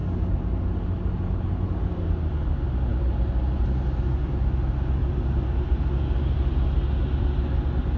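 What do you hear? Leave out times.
Steady engine drone and tyre-on-road noise heard inside a car's cabin at motorway speed.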